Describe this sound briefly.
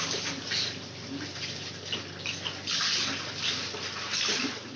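Water splashing and sloshing in irregular bursts, with a steady low hum underneath.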